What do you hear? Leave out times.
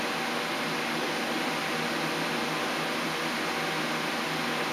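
Okuma Howa 2SP-V5 CNC vertical turning lathe running with its spindle turning an empty 15-inch three-jaw chuck: a steady machine hum and hiss with a few constant whining tones.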